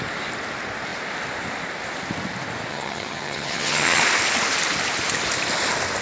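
Small waves washing onto the sand at low tide, mixed with wind, as a steady rushing noise that swells louder about three and a half seconds in.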